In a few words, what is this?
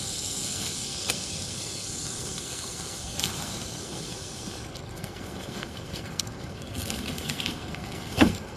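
insect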